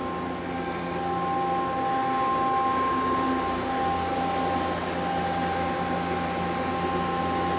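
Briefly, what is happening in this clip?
Steady mechanical hum of a powered-up Hitachi Seiki HITEC-TURN 25G CNC turning center.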